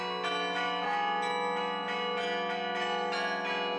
Lieu-dit Les Pres Du Roy, Le Quesnoy, France - Le Quesnoy - Carillon
Le Quesnoy - Carillon
Maitre Carillonneur : Mr Charles Dairay
France métropolitaine, France